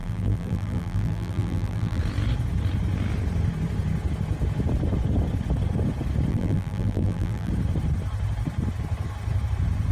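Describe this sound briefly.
ATV and side-by-side engines running, a steady low rumble.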